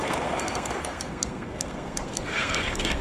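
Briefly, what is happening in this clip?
Spinning reel being cranked in three short spells under the load of a heavy hooked salmon.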